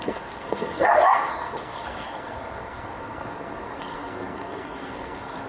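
A dog barking: two quick barks about half a second in, over a faint steady outdoor background.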